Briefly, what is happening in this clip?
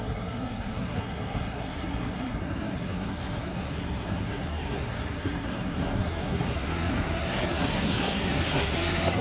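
An airplane passing overhead.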